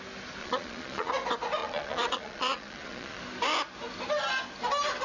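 Chickens clucking and squawking in a string of short calls, with a louder harsh squawk about three and a half seconds in.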